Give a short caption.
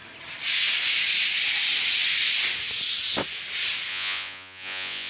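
Sandpaper rubbed by hand over dried wall putty in rapid back-and-forth strokes, a rasping hiss that stops briefly a few times and starts again. The putty is being smoothed and levelled before painting.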